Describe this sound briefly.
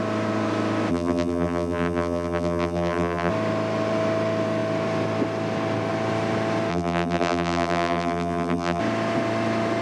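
Motorboat engine running steadily at towing speed, pulling a water-skier, with rushing wake water and wind.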